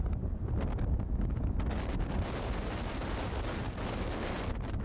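Wind buffeting the microphone of a camera on a moving vehicle: a loud, steady, low rumbling rush of wind noise.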